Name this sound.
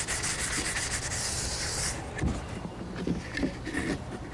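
rubbing pad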